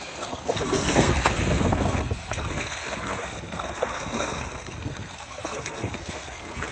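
Shallow river water running and lapping close to the microphone, with wind rumbling on the phone's mic; it swells for a second or so about a second in.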